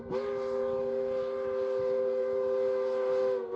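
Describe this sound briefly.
Steam locomotive USSC 148's Powell three-chime whistle blowing four blasts in a long-long-short-long grade-crossing signal, each a steady chord.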